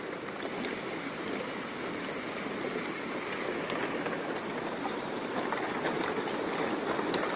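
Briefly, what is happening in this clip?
Swollen, muddy river in flood rushing steadily past.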